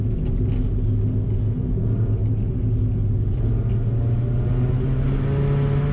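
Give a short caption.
2007 Subaru Impreza's flat-four boxer engine revving under racing load. Its pitch climbs as the car accelerates, drops sharply when it lifts or shifts, and runs steadier in between.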